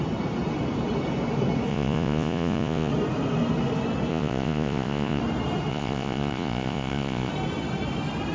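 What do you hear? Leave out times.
Electric limited express train pulling out of the station. Its motors whine in several pitches that rise steadily as it gathers speed, over the rumble of the wheels.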